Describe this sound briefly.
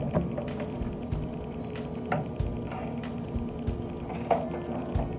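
Irregular clinks and knocks of a ladle against a steel pot and a wire-mesh strainer as boiled shrimp, mussels and squid are scooped out and dropped in, over the bubbling of the water at the boil.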